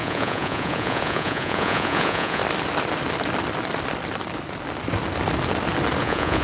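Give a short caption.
Steady hiss of rain mixed with wind and breaking surf, swelling and easing in gusts.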